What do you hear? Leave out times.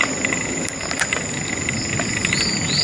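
Forest insect sound: a steady high-pitched trill that runs on without a break. Scattered sharp clicks come through it.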